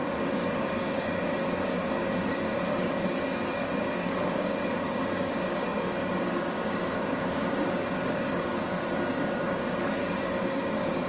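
Steady hum and whine from a stationary electric train's onboard equipment, running without change.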